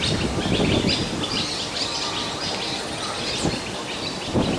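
Many small birds chirping and twittering over a low, uneven rumble.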